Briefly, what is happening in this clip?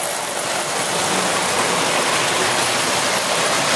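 Marx tinplate toy trains running on three-rail track: a steady whirring and rattling of motors and wheels, easing briefly a few times as the trains move.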